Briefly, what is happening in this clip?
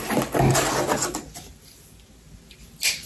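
A long cardboard shipping box being handled and opened: irregular scraping, rustling and knocking of cardboard, with a knife cutting through the packing tape.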